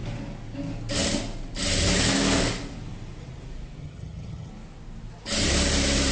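Industrial sewing machine stitching a dart in a blouse front. It runs in two short spells: one from about a second in, lasting about a second and a half, and another from about five and a half seconds in, lasting just over a second.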